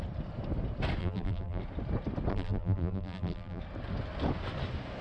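A moving golf cart: wind buffeting the cart-mounted microphone over the rumble of the cart rolling, with a few sharp rattles.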